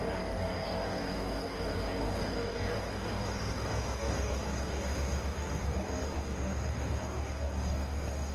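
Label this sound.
diesel locomotive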